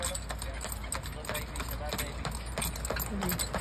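Hooves of a horse pulling a jaunting car clip-clopping on a paved road at a trot, a steady rhythm of sharp clops that grows louder as the horse comes closer.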